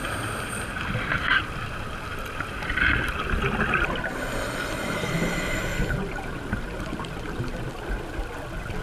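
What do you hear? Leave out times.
Scuba breathing heard underwater through a camera housing.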